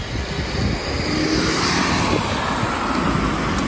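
Street traffic noise: a steady, broad rumble of vehicles with no distinct events.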